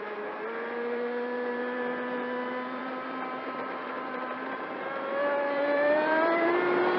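Pro Boat Sonicwake 36 RC boat's brushless electric motor whining on a 4S battery, over the hiss of water along the hull. The whine holds a steady, lower pitch at part throttle, then rises and grows louder from about four and a half seconds in as the boat speeds up.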